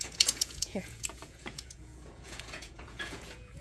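Glazed ceramic canister and its lid clinking and knocking as they are handled, a scatter of short sharp clicks.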